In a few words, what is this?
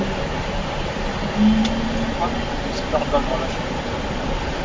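jet engine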